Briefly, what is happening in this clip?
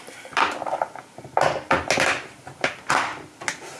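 Plastic lunch containers, their lids and a knife clicking and knocking as fruit is cut and packed into lunch boxes and the boxes are stacked into an insulated lunch bag.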